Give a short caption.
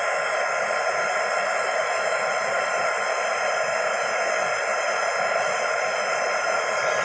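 Craft heat tool (embossing heat gun) running steadily: a constant rush of hot air with a steady motor whine. It is heat-setting a puffy texture medium on a chipboard piece.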